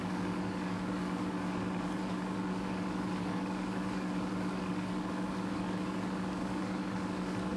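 Boat motor running steadily at an even speed, a constant drone that holds one pitch throughout.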